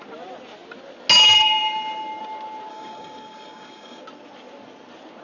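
One strike of the bell on a Holy Week procession throne (the throne's command bell), about a second in, ringing on and fading away over the next few seconds. On such thrones the bell is the signal to the bearers.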